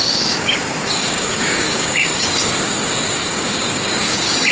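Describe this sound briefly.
Insects trilling in a steady high drone.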